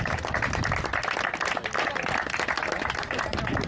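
A group of people applauding, a dense run of irregular hand claps.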